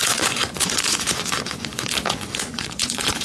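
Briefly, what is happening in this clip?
Clear plastic wrapper of a small sticker pack crinkling as it is handled.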